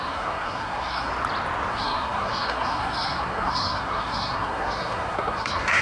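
Puppies eating chicken, chewing with soft clicks and crunches at their steel bowls over a steady outdoor hiss, with a few louder knocks near the end.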